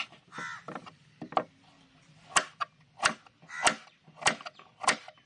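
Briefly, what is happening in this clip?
Kitchen knife slicing small onions on a wooden cutting board.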